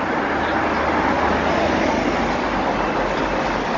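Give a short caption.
Steady road traffic noise.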